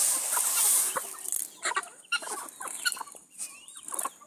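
A free-range flock of chickens clucking while they feed, many short calls overlapping. A hiss covers about the first second, and there is one sharp click about one and a half seconds in.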